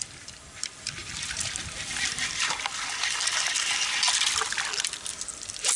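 Baitcasting reel being wound in: a whirring hiss with small clicks that grows louder from about one and a half seconds in. Near the end comes one sharp, loud knock as the rod is swept up.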